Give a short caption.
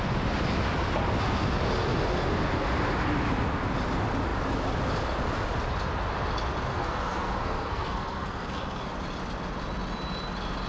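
Car being driven: steady engine and tyre-on-road noise.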